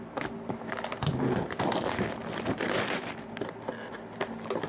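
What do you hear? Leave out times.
Cellophane shrink-wrap being torn and crumpled off a trading-card hobby box: a run of irregular crackles and rustles.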